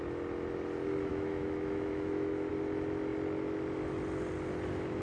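Motorcycle engine running at a steady cruising speed, its tone holding level, with wind rushing over the microphone.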